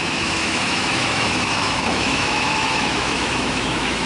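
Tata Signa 2823.T tanker truck driving slowly past, its diesel engine running steadily under road and tyre noise.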